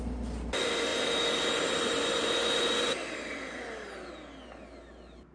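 Electric hand mixer whipping egg whites and sugar into meringue. It starts abruptly about half a second in and runs steadily with a high whine, then is cut off and winds down with a falling pitch, fading away.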